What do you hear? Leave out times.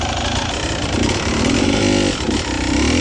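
Enduro motorcycle engine heard from on the bike, revving up and dropping back again and again as the throttle is worked on a rough climb.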